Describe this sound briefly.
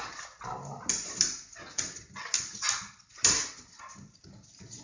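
A puppy and a larger dog play-fighting: short vocal sounds from the dogs amid scuffling and many quick, sharp clicks of claws on a tile floor.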